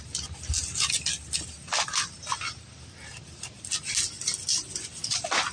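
A serrated knife cutting hands of green bananas off the fleshy banana stalk: a series of short scraping cuts and snaps, the loudest about two seconds in and again near the end.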